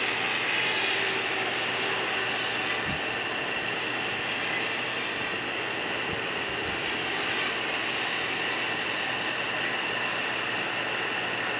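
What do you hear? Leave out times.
Align T-REX 250 electric RC helicopter's motor and rotor whining.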